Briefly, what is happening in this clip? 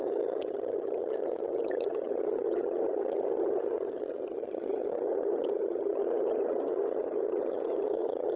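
Breeding chorus of many male European common frogs (Rana temporaria), a continuous deep grumbling made through their vocal sacs as the males call to mate.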